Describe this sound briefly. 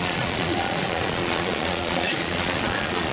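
Coal hopper cars of a freight train rolling past at steady speed: a continuous rumble of steel wheels on the rails, broken by irregular sharp clicks and clacks.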